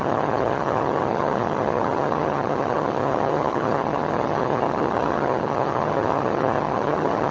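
Fast stream water rushing over rocks in a steady, unbroken rush with no change in level.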